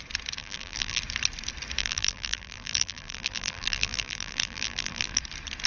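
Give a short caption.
Wind rushing over the microphone of a scooter ridden at about 85 km/h in the rain, a steady low rumble under the hiss of rain and tyre spray on the wet road, with raindrops ticking on the mic.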